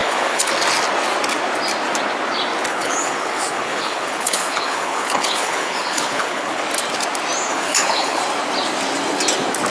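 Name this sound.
bird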